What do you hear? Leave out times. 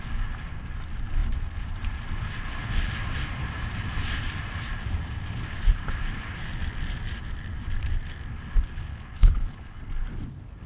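Downhill mountain bike ridden fast over rough gravel and dirt: tyres crunching and the bike rattling, with wind buffeting the camera microphone and sharp knocks from bumps.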